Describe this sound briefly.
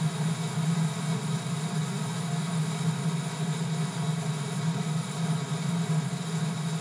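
Hundreds of Aragonese Holy Week drums, snare-type tambores and big bombos, beaten together in one continuous roll: a loud, dense, steady rumble with no separate beats, heaviest in the low boom of the bass drums.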